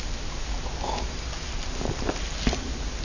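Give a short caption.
A person sipping and swallowing beer from a glass, heard as a few faint, short clicks and soft mouth sounds over quiet room tone.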